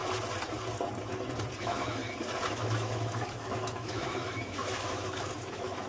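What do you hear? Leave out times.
Water gushing from a deep-well hand pump's PVC discharge pipe into a 55-gallon barrel as the pump is worked by hand: a steady splashing pour with frequent irregular splashes.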